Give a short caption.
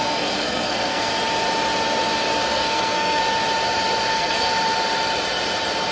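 Phantom S-Series 4x8 CNC router running steadily while surfacing the spoil board: a high spindle whine over a steady rush of noise.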